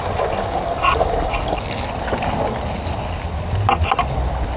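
Garden hose running, its water jet splashing and trickling steadily, with two sharp knocks close together about four seconds in.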